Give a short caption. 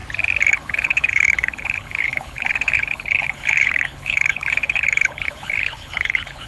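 Chorus of frogs in a flooded rice paddy.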